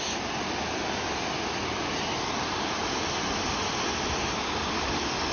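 Steady rushing of a small waterfall cascading over rock into a pool.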